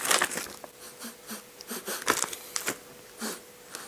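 A plastic cookie bag crinkling faintly as it is handled, in short, irregular crackles and rustles.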